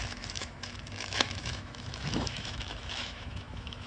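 Crinkling and rustling of a white wrapper being unwrapped by hand from a coiled earphone cable, with small irregular crackles and one sharper click about one and a half seconds in.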